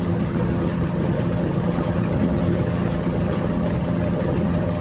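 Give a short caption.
Running noise inside the driver's cab of a moving electric train: a steady hum made of several held tones over a continuous rumble.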